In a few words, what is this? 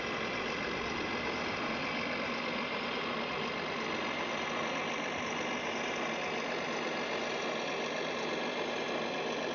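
RC truck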